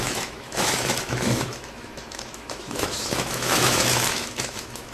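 Plastic protective bag around a new laptop crinkling as it is handled and pulled at by hand, in several rustling bouts, the loudest about three to four seconds in.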